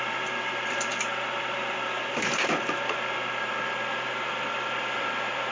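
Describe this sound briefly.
Electric motor of a homemade screw-cone log splitter running with a steady hum while its threaded cone bores into logs. The wood splits with repeated cracking, splintering and crunching in several bursts.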